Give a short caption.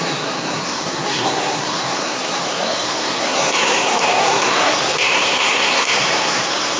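Outdoor ambience: a steady background hiss with faint high chirps.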